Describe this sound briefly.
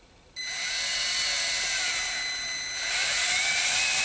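Cordless drill-driver driving a screw through a speaker mounting ring into a car door panel.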